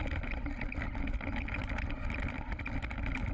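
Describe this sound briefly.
Redcat Racing RC stadium truck driving over rough ground, heard from on board: a steady motor drone mixed with jolts and rattles from the bumpy surface.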